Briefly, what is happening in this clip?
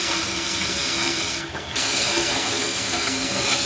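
Oxy-fuel cutting torch cutting through the wall of a 4-inch steel pipe: a steady hiss from the flame and cutting jet.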